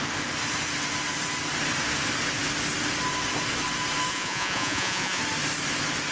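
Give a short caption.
Sawmill saw machinery running steadily while logs are fed through it: a loud, unbroken mechanical noise with a strong high-pitched hiss.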